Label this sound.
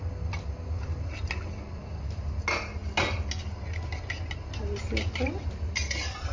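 spatula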